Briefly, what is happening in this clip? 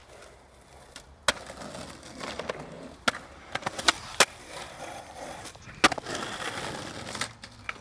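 Skateboard on Bones Street Tech Formula urethane wheels rolling over concrete, broken by about ten sharp clacks of tail pops and board landings.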